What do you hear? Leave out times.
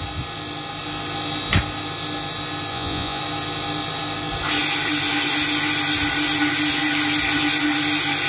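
Electric spindle of a water-cooled gemstone bead-grinding machine running with a steady hum.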